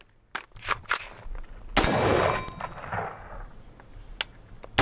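Two rifle shots, each with a sharp crack followed by a steel target plate ringing as it is hit: one about two seconds in, the second near the end.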